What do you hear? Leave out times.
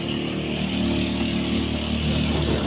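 Outrigger fishing boat's engine running steadily under way.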